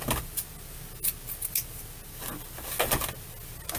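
Scissors cutting ribbon off a spool, with the ribbon rustling as it is handled: a few short, sharp snips spread over the seconds.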